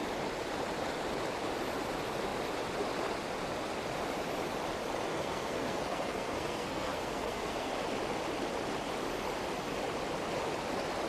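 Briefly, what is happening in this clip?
Fast-flowing stream rapids rushing steadily over rocks.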